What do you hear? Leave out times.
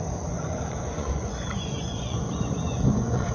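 Stunt scooter wheels rolling on asphalt.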